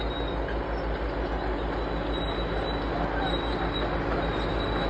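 Freight train cars being pulled along the rails: a steady rolling rumble with a thin, high-pitched wheel squeal over it and a low regular throb underneath.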